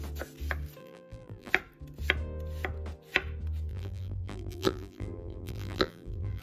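A kitchen knife chopping vegetables on a cutting board, about seven sharp strokes at an uneven pace.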